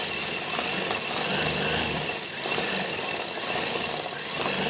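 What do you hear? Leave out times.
Sewing machine running steadily, stitching down the folded side hem of a kurti as the fabric is fed through.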